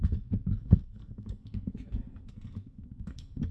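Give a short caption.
Handling noise from a handheld camera being moved about: irregular low thumps and rumbles with a few sharp knocks, over a steady low hum.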